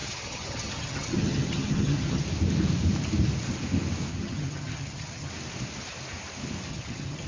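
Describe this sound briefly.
Steady rain falling.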